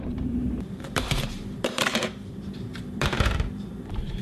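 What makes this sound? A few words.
food container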